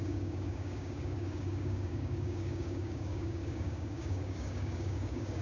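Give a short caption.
A fishing boat's engine running steadily at trolling speed, a low drone, with wake water rushing behind the stern.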